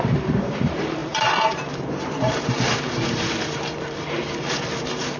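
Bags and small objects being handled: rustling and clicking, with a brief sharp clatter about a second in, over a faint steady hum.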